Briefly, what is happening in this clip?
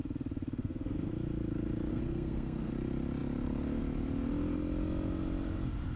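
Husqvarna 450 single-cylinder four-stroke motorcycle engine running under way, its revs repeatedly rising and falling as the rider rolls the throttle on and off. Wind noise rumbles on the microphone.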